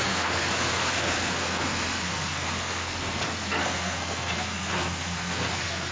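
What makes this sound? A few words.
concrete chute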